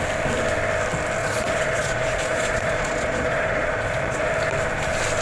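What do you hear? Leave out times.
Strips of plastic bag crinkling and rustling quietly as they are worked with a crochet hook, with three sharp clicks spread through and a faint steady hum underneath.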